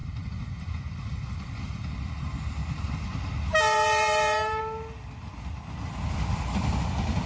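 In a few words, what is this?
train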